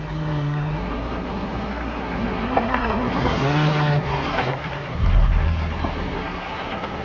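A Porsche's engine running low as the car creeps forward, with a rush of noise swelling about three and a half seconds in and a louder low rumble about five and a half seconds in.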